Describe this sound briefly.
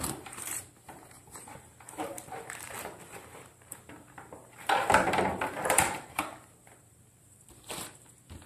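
Handling noises from a steel ruler and a thin plastic armor piece being held and positioned for measuring.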